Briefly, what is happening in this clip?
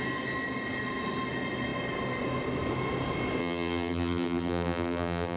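Trains at a station platform.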